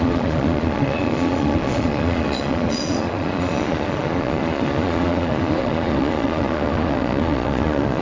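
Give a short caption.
Double-stack container cars of a freight train rolling past: a steady rumble and clatter of steel wheels on the rails, with high-pitched wheel squeals a few times as the cars pass.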